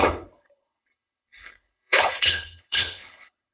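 Steel spatula clinking and scraping against a tawa and a plate as toasted pav is lifted off the griddle: three short clattering knocks, one near the start and two close together in the second half.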